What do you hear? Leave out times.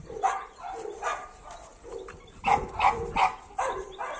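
Two dogs play-fighting.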